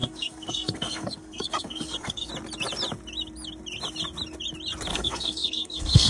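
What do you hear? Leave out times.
A brooder of 19-day-old chicks peeping continuously while pecking at grain, with many quick taps and clicks of beaks on feed and litter.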